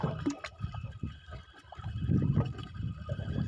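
Sea water lapping and sloshing against the side of a small wooden boat, in irregular surges with a few light knocks, growing louder about two seconds in.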